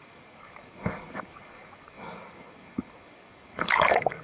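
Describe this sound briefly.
Water sloshing and gurgling around an action camera's waterproof housing, with irregular clicks and knocks, as a freediver moves between the surface and underwater.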